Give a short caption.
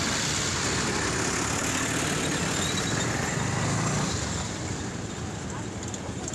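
Vehicles passing on a road, each swelling and fading.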